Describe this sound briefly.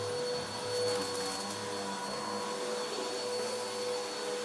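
Bissell Helix Turbo upright vacuum cleaner running steadily as it is pushed over a rug, its motor giving a steady whine over the rush of the airflow and brush roll.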